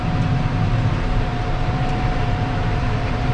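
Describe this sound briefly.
John Deere 6155R tractor's six-cylinder diesel engine running steadily under load while pulling a reversible plough, heard from inside the cab. A thin, steady high whine sits over the engine's low rumble.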